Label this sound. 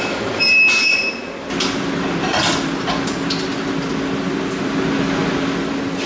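spray gun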